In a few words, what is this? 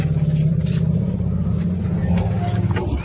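motorcycle engine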